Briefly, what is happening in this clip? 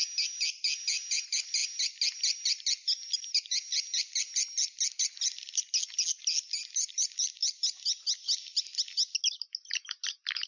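Swiftlet call track: rapid, high-pitched chirping twitter of swiftlets, played as a lure to draw the birds into a nesting house.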